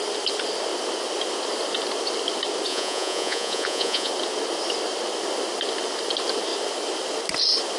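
Computer keyboard keys tapped in scattered single clicks over a steady background hiss, with one louder click near the end.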